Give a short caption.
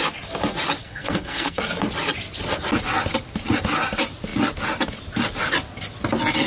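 Cleaver slicing raw meat on a wooden cutting board.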